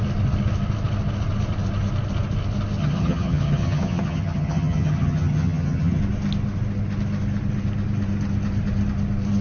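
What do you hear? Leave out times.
Ceiling fan running steadily: a low, even motor hum with the rush of the spinning blades.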